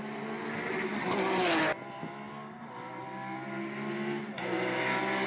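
Race car passing at high speed, its engine note rising to a peak and then dropping in pitch as it goes by. The sound cuts off abruptly about one and a half seconds in, and a second pass-by at about 185 km/h builds to a peak near the end.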